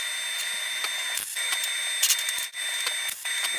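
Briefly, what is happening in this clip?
MIG welding arc crackling and hissing in short runs, cutting out and restarting a few times.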